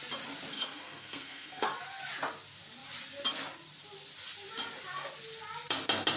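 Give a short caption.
A spatula stirring vegetables in a metal kadai, with frequent sharp scrapes and clicks against the pan over a steady frying sizzle.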